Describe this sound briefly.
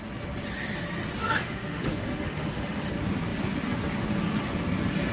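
Busy arcade din: a steady wash of crowd chatter and game machines.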